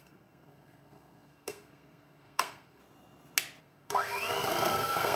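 Three sharp clicks about a second apart, then an electric hand mixer switches on about three and a half seconds in. Its motor whine rises quickly and settles into a steady hum as the beaters mix buttercream.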